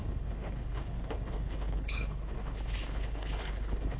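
Steady low hum of a car cabin, with small clicks of a metal spoon in a soup bowl. About two seconds in there is a brief sharper clink, followed by a short hissy stretch of eating noise.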